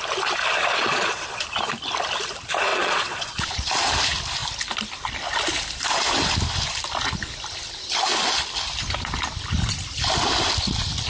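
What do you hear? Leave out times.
Muddy water being bailed with a plastic bucket.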